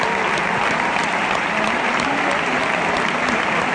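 Audience applauding steadily, a dense even mass of clapping.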